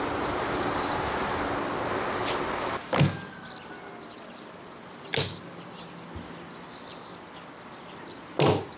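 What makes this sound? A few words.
chicken in bowl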